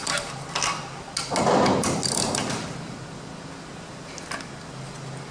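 Socket ratchet clicking in short runs, with a few sharp metal clinks, as a compression tester adaptor is fitted into an injector hole of a Perkins three-cylinder diesel. The clicking stops about two and a half seconds in.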